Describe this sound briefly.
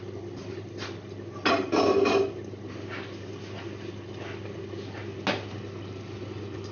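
Stainless steel saucepans clattering against each other and the glass top of an induction hob as they are moved and set down.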